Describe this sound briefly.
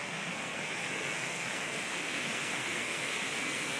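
Waterfall and river rapids: a steady, loud rush of white water.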